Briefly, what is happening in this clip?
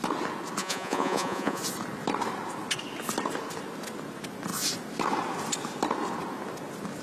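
Tennis ball struck by rackets in a serve and a baseline rally.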